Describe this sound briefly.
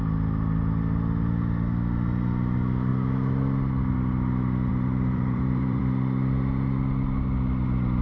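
Motorcycle engine running under way, its note rising and falling with the throttle, with a few sharp dips in pitch.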